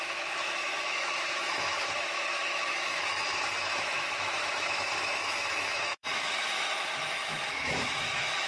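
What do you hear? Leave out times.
Electric hand mixer running steadily at a raised speed, its beaters whipping coffee powder, sugar and water into a thick, lightening paste in a glass bowl.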